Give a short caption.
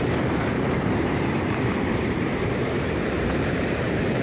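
Sea waves breaking and washing against a rock breakwater in heavy surf.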